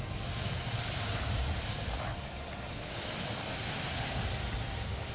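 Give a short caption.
Sportfishing boat's engines running hard while it manoeuvres on a hooked blue marlin, with water rushing and splashing around the stern.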